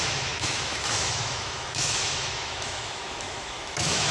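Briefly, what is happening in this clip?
Volleyball serves.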